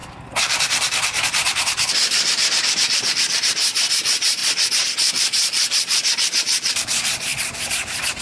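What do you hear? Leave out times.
Body filler being hand-sanded with a sanding block on a car's side panel: quick, even back-and-forth scraping strokes of sandpaper.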